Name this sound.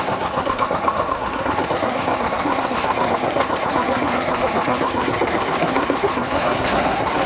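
engine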